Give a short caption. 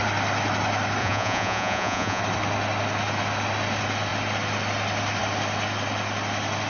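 Massey Ferguson 510 combine running as it harvests soybeans: a steady machine drone that slowly grows quieter.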